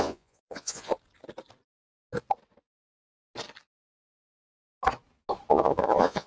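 Cardboard trading-card hobby box being handled and opened by hand: a string of short scraping and rustling sounds, sparse at first and busiest near the end.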